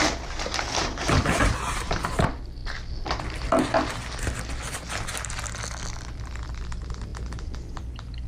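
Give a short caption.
Foil-lined paper sandwich bag and paper wrapper crinkling and rustling as a chicken sandwich is pulled out and unwrapped by hand.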